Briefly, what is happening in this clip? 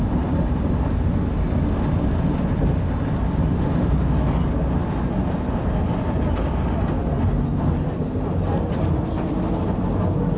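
Tram running along its rails between stops: a steady rolling rumble of wheels on track, with faint motor tones coming and going.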